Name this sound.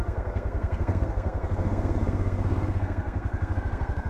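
motorcycle engine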